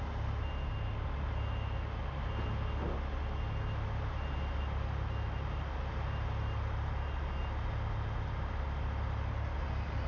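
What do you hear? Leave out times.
Heavy diesel trucks and equipment running steadily.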